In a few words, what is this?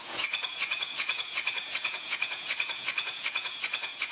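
diesel engine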